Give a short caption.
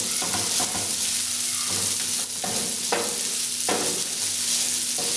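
Minced beef sizzling as it fries in oil on a tawa, stirred and scraped around the pan with a wooden spatula in many short strokes.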